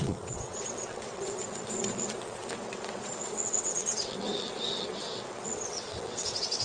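Outdoor ambience of small birds chirping in short, high, quickly falling trills, with a faint insect buzzing underneath.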